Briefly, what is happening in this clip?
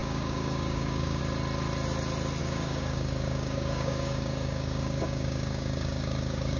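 Small gas engine of a Wallenstein hydraulic log splitter running steadily while logs are split.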